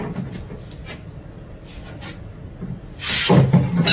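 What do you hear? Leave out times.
Espresso-making sounds at a Nuovo Simonelli Oscar. A few sharp taps and knocks come first.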